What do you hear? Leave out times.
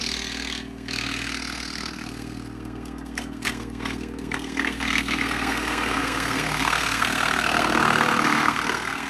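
Woodmaxx 8800 PTO wood chipper, driven by a Bobcat compact tractor's engine, chipping branches fed into its hopper.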